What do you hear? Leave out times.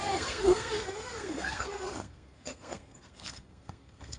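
Nylon tent door zipper being run in two pulls.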